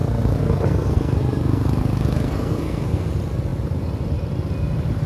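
Small motorcycle engine running steadily under the rider as it travels along a street, with road noise.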